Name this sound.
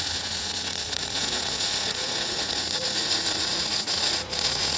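MIG welder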